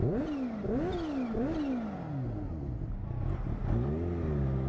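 Kawasaki Ninja H2's supercharged inline-four engine revved in three quick blips, each rising and then falling away, with a high supercharger whistle dropping after each blip. From about four seconds in it settles to a steadier, lower note as the bike moves off.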